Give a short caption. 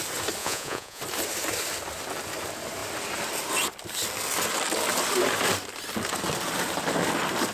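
Rustling and scraping of a refrigerator being handled and moved on bare dirt, with scattered knocks and clicks.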